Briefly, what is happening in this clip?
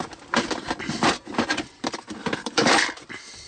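Rummaging through a clear plastic Flambeau organizer box in a drawer: the plastic box being handled and opened, small tools and tubes inside rattling and clattering in a run of sharp clicks and knocks.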